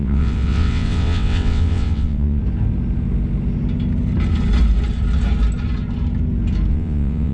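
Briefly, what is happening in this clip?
Takeuchi TB125 mini excavator's diesel engine running steadily under load.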